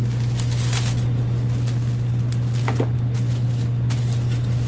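Cling film crinkling in a few short crackles as a wrapped ball of dough is handled, over a steady low hum.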